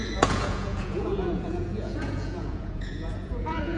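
Badminton racket striking the shuttlecock once with a sharp crack about half a second in, an overhead shot, echoing in a large sports hall, with voices around it.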